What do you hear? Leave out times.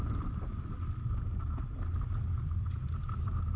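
Mountain bike descending a dirt and gravel trail at speed, heard from a camera on the rider: a heavy wind rumble on the microphone and tyre noise, with small clicks and rattles from the bike and loose stones.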